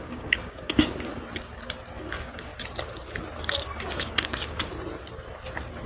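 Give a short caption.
Close-miked chewing and biting of fried buffalo chicken wings: scattered small clicks and crunches.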